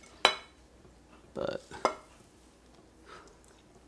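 A ceramic dinner plate knocking on a kitchen counter: one sharp knock with a short ring about half a second in, and a second knock about a second and a half later.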